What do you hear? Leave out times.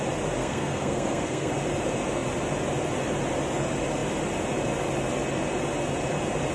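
CNC knife cutting machine running while its cutting head works through 20 mm polyester fibre acoustic board: a steady mechanical hum and whir with a faint high tone, unbroken and even in level.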